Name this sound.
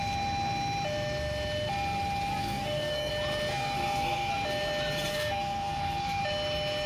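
level crossing alarm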